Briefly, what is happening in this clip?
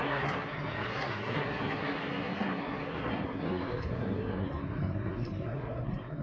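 Six F-16 Fighting Falcon jets flying past in formation.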